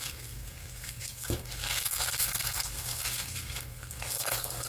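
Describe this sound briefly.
Hands squeezing, poking and stretching a slime packed with plastic sequins (spangle slime), giving soft crinkling and crackling.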